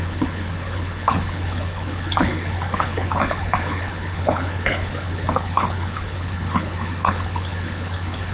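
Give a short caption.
Scattered small, irregular clicks and ticks over a steady low hum.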